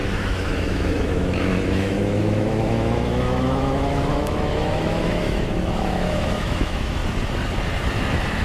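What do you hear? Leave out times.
Triumph Tiger 900's three-cylinder engine at riding speed under heavy wind rush on the microphone.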